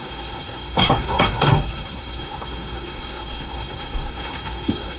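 Food bubbling in a pot on the stove, with a brief clatter of a few knocks and a metallic clink about a second in.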